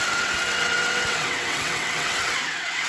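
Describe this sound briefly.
Electric drill boring fixing holes into a ceramic-tiled wall to mount a washbasin. It runs steadily in two long spells.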